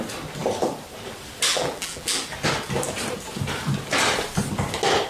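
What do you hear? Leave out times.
Puppies scrambling and tugging over a rope toy on a bare wooden floor: irregular clicks and scrabbles of their claws on the floorboards, with louder bursts of scuffling a few times.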